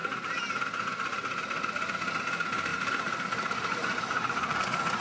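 Miniature steam locomotive hauling a passenger train toward the listener: a rapid, steady chuffing and rattle over a steady high hum, growing gradually louder.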